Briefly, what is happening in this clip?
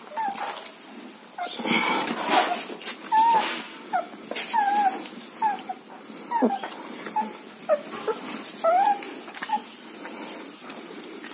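German Shepherd puppies whining and yelping in many short, high squeaks, with scuffling noises in between as they tumble over one another.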